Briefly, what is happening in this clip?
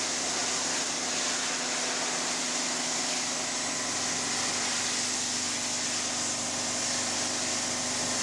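Densin high-pressure washer running: a loud, steady hiss of the water jet striking steel grating, with the unit's electric motor and pump humming steadily.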